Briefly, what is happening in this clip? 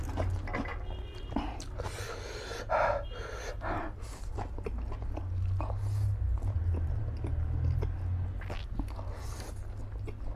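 A person eating saucy black bean instant noodles: slurps as forkfuls are drawn into the mouth, and wet chewing with many short clicks and smacks, over a steady low hum.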